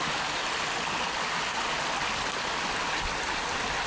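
Small stream running steadily over a rocky riffle, an even rush of water. A brief low bump sounds a little over three seconds in.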